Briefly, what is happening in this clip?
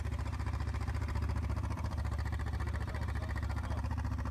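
Small wooden fishing boat's engine running steadily underway, a constant low drone that holds at the same pitch and level throughout.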